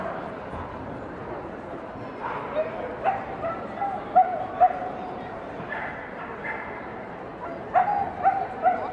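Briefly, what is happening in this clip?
Dogs barking and yipping over the steady chatter of a crowd.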